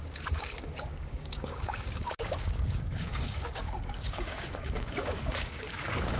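Rushing river water with a low rumble and scattered light clicks, swelling louder about six seconds in.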